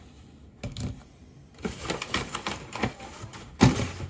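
A small metal challenge lock being handled and worked with its key, giving a run of quick metallic clicks and rattles. Near the end it is set down on a pile of metal padlocks with one loud clunk.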